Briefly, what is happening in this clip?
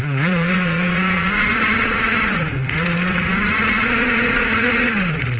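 Small two-stroke petrol engine of a 1/5-scale Baja RC buggy, running at the camera, revving up and down over and over as it drives.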